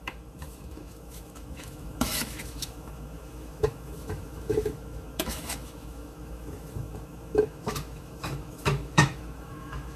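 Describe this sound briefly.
Chef's knife slicing an onion into thick pieces on a wooden cutting board.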